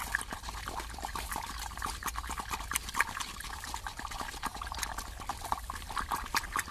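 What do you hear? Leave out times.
Wooden stick stirring a thin flour-and-water mix in a metal basin: continuous sloshing and swishing of the liquid, full of quick, irregular little splashes and clicks.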